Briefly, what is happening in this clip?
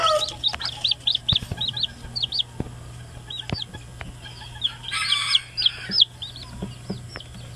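Young chicks peeping in a brooder: runs of short, high chirps through the whole stretch.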